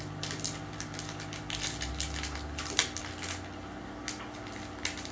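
A small clear plastic jewelry bag crinkling and crackling in the hands, with light irregular clicks, as a pendant necklace is worked out of it.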